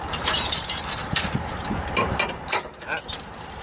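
Steel trailer safety chains clinking and jangling as they are handled and hooked onto a truck's hitch, a few sharp metallic clinks spread through the moment.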